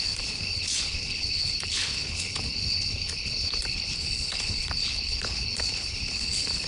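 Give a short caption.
Crickets trilling steadily, with scattered sharp crackles from a small campfire.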